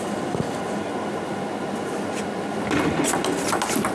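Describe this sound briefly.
Table tennis ball clicks: a few light taps around the serve.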